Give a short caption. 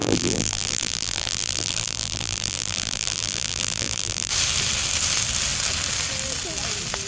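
Rice and grilled beef tripe sizzling on a hot griddle pan as fried rice, stirred and spread with a spatula, with a few light clicks of the spatula on the pan.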